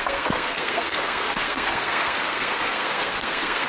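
Steady rain falling, a constant hiss with scattered sharp drop ticks, and a soft thump about half a second in.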